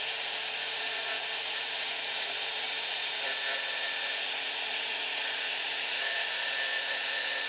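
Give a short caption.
Angle grinder with a 50-grit sanding disc running steadily while grinding away the back cut of MDF crown moulding to cope it: a constant motor whine under an abrasive grinding hiss.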